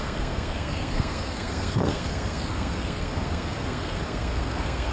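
Woodland ambience: faint high insect or bird chirps over a steady low rumble, with a single dull thump about two seconds in.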